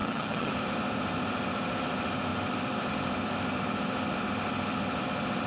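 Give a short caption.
Paint spray booth's machinery running with a steady, unchanging drone and hum.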